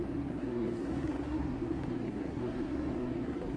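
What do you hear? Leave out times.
Diesel train engines running at a station with a steady droning hum, a class 158 diesel multiple unit standing at the platform.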